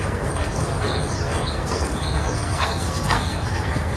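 Small birds chirping faintly over and over, about two or three short chirps a second, over a low steady rumble of background noise.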